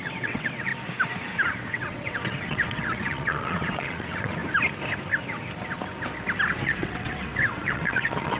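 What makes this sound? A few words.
grey francolin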